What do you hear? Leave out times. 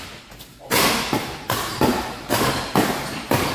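Badminton rally: a quick, uneven series of about nine sharp smacks from rackets striking the shuttlecock and players' footwork on the court, each one echoing in a large hall.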